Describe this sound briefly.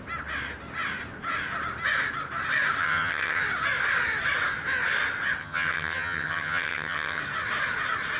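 Crows cawing, many calls overlapping into a dense, continuous chorus with only brief lulls.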